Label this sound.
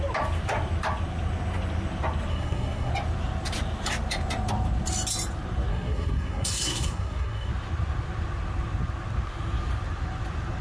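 clinks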